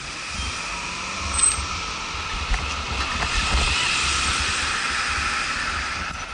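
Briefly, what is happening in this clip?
Wind buffeting the microphone of a bicycle-mounted camera, with road noise and passing car traffic while riding down a city street.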